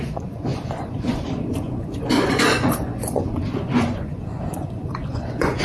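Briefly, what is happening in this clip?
A toddler chewing spaghetti with meat sauce, with scattered short sharp sounds of a fork knocking against the bowl.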